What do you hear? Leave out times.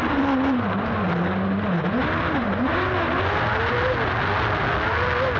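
Kart cross buggy's motorcycle engine heard from inside the cockpit under racing load.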